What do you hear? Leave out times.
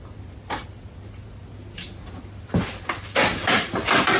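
Scattered light clicks and scratchy rubbing from hand work on parts.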